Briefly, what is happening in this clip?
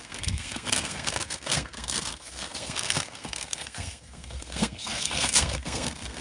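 Rustling, scraping and small knocks as gear is shifted around: a nylon tow strap being pulled and rubbed against hard plastic ammo cans.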